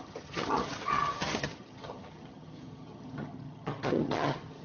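Cardboard sheet and plastic wrap rustling and crinkling as the cardboard is lifted off a plastic-wrapped mirror panel, in two bursts: one about a second in and a shorter one about four seconds in.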